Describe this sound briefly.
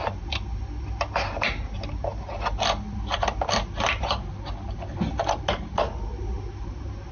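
Irregular sharp clicks and clacks from handling a small brass safety relief valve, its orange test cap being twisted by hand.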